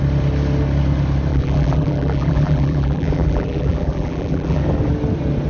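Small dinghy outboard motor running steadily under way, with wind and water noise.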